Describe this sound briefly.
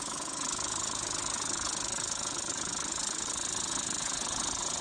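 A small 16mm-scale live-steam garden-railway locomotive running on 32mm-gauge track with a coach: steady hissing steam and fast chuffing exhaust, with the wheels rattling over the rails.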